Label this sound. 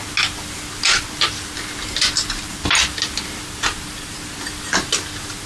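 cable connectors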